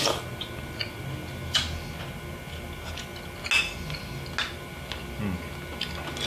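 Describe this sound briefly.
Tableware clinking during a meal: a ceramic soup spoon and chopsticks tap against bowls and plates in about a dozen scattered sharp clicks.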